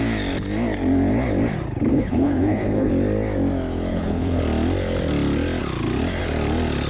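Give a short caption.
Dirt bike engine running under way.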